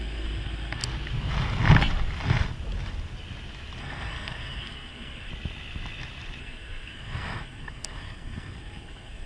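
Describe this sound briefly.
Handling noise from rigging and casting a spinning rod.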